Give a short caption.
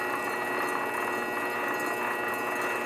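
Grizzly G0768 metal lathe running steadily, its motor and drive giving an even whine with a high tone, as it spins a stack of painted bottles.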